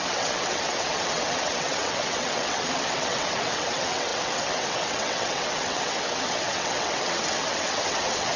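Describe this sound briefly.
Rain falling steadily in a thunderstorm, an even, unbroken hiss.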